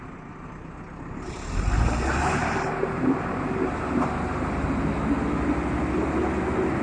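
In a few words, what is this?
diesel engine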